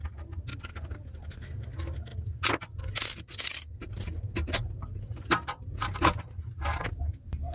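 Scattered metal clicks, clinks and scrapes as the screws are worked loose and the metal end cover of an industrial sewing machine's clutch motor is handled and pulled off. A steady low hum runs underneath.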